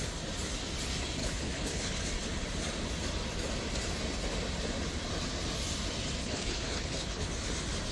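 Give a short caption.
Freight cars of a mixed freight train rolling past: the steady, loud low rumble of steel wheels on rail, with a few sharp clicks from the wheels and couplers.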